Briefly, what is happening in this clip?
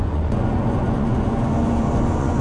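BMW E36 323i's 2.5-litre straight-six engine at full throttle on track, heard from inside the cabin; its note rises and falls with a few short breaks, over steady tyre and wind noise.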